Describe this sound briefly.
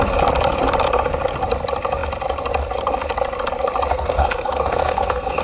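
Mountain bike rolling fast down a dirt trail: a steady rush of tyre noise and wind over the handlebar-mounted microphone, with a couple of sharp clatters from bumps.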